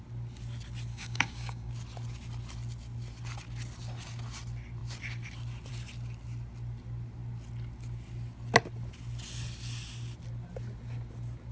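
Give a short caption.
Handling noise as the stun flashlight and its black nylon holster are turned over and rubbed in the hands: rustling and scraping with a few sharp clicks and taps.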